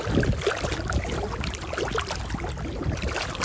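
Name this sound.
water splashing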